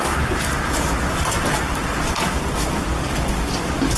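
Goats browsing a Christmas tree: about four sharp snaps of twigs and branches breaking, the first the loudest.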